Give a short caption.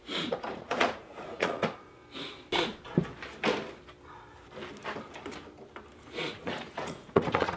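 A rack-mounted crossover is slid out of a metal-railed road case and the gear is handled, making scattered metal clunks, knocks and scrapes.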